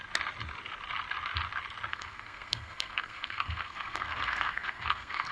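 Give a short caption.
Rain falling: a steady hiss with many scattered sharp ticks of drops, and soft low thumps throughout.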